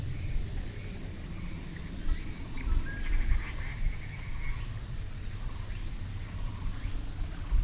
東眼產業道路, Sanxia Dist. - Bird call
traffic sound, Bird call, The plane flew through, In the mountains of the road side